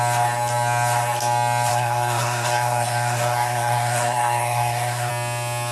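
Corded Wahl electric hair clippers running with a steady buzz as they are drawn over the neck hairs, with faint irregular ticks.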